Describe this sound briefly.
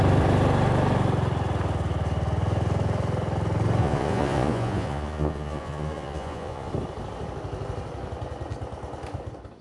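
Motor scooter engine running under way with wind noise.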